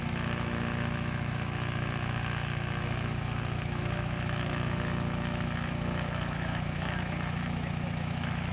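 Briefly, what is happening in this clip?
Piston aero engines of replica First World War aircraft, an SE5a and an Eastchurch Kitten, running on the ground with propellers turning. In a run-up.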